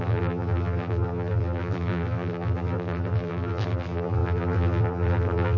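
Propeller fighter plane's engine droning steadily in flight, heard from the cockpit.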